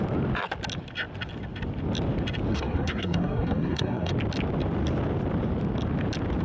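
Wind buffeting the microphone: a loud, steady rumble with scattered crackles.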